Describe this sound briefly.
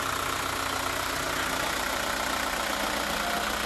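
Mitsubishi Rosa bus's 4M51 four-cylinder diesel engine idling steadily.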